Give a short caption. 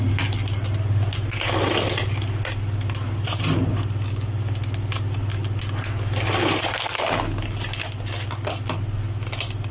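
Chocolate chips being scattered by hand over cake batter in a parchment-lined pan: light scattered ticks and soft paper rustling.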